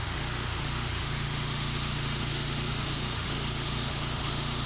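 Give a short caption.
Small petrol engine of a Wagner HC 970G airless sprayer running steadily, driving the pump that sprays bitumen waterproofing.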